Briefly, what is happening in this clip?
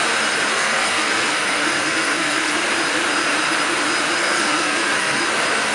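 Pro Avatar III dual-extrusion 3D printer running mid-print: its print-head cooling fans give a steady whir, while the stepper motors add short, shifting whining tones as the head moves.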